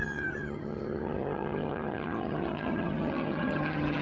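Spitfire Mk XIX's Rolls-Royce Griffon V12 engine running as the fighter flies past, a steady propeller-engine drone that grows louder and drops in pitch near the end as it passes.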